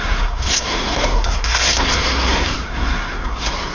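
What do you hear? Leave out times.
A shovel cutting into and turning over soil mixed with dry plant debris: a series of short scraping crunches.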